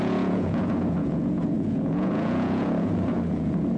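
2018 Ford F-150's 5.0-litre V8 being revved in place through an aftermarket black dual exhaust. The engine falls back from one rev and then rises and settles again about two seconds in.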